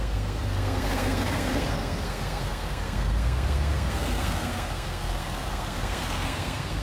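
Traffic on a rain-wet street: tyres hissing on the wet road over a steady low rumble, the hiss swelling about half a second in and again near the end as cars pass.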